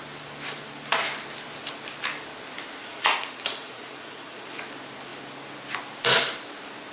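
Playing cards being handled over a granite tabletop: several soft clicks and rustles as cards are pulled from a fanned hand, then one sharp slap near the end as cards are laid face down on the table, the discard to the crib.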